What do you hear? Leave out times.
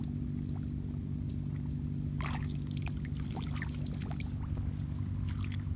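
Shallow muddy water splashing and sloshing in scattered bursts as hands grope through it and bare feet wade, over a steady low hum and a thin, steady high-pitched tone.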